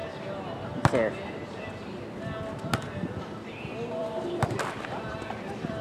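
A volleyball struck by players' hands and forearms during a sand volleyball rally: four sharp smacks one to two seconds apart, starting with the serve, the loudest about a second in.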